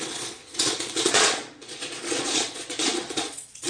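Metal hair clips clinking and rattling as they are picked up and handled, in several irregular bursts, the loudest a little over a second in.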